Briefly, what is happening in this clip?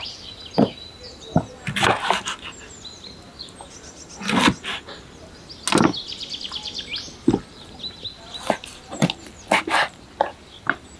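A large kitchen knife cutting up raw chicken on a wooden cutting board: scattered sharp knocks of the blade striking the board.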